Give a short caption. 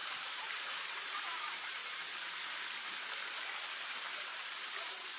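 Steady high-pitched drone of a summer cicada chorus, with faint distant voices underneath.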